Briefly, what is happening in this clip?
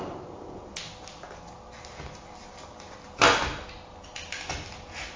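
Hands unpacking kit parts: cardboard box flaps pulled open and a plastic case taken out and set down, giving irregular sharp clicks, knocks and rustles.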